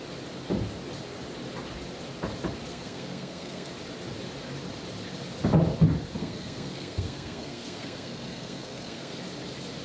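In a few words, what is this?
shower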